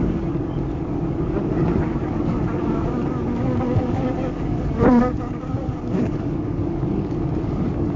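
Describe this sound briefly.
Honey bees at a hive humming steadily, with the close buzz of many bees.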